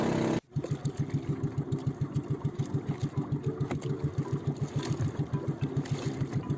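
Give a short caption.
Outrigger fishing boat's engine running loudly.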